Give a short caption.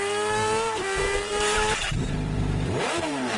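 Honda CBR1000RR Fireblade inline-four engine revving through a GRmoto aftermarket exhaust: a few quick throttle blips.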